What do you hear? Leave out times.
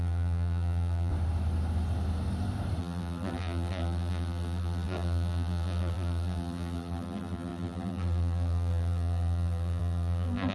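Heavy diesel engines of an excavator loading a dump truck, running at a steady low hum.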